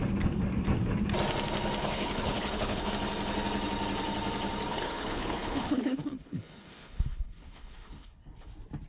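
Sewing machine running fast, rattling through stitches in bimini fabric, with a steady whine under the needle's rattle from about one and a half seconds in. It stops about five and a half seconds in, leaving a few light knocks.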